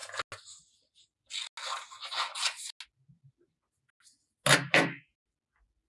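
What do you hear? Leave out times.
Scissors cutting a sheet of white paper: snips and paper rustling in two short stretches.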